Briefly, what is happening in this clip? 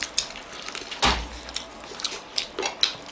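Metal spoon and fork clinking and scraping against ceramic plates, in scattered light clicks.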